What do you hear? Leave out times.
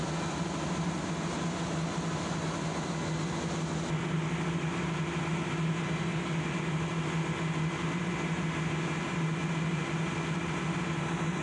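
Steady, loud drone of running machinery in a ship's engine room, a constant low hum with an even pitch and no change in speed.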